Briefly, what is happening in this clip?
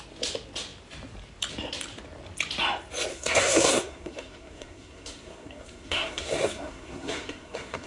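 Close-up mouth sounds of biting into and chewing fresh strawberries.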